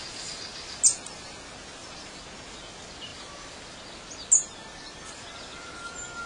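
Birds chirping over a steady background hiss: two short, loud, high chirps, one about a second in and one near the middle, with fainter bird calls between.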